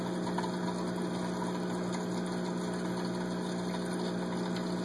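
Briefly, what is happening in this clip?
Aquarium pump humming steadily, with water bubbling in the tank.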